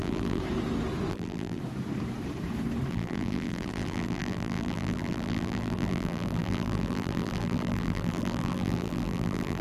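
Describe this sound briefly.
Steady low rumble and hum of a large store's background noise.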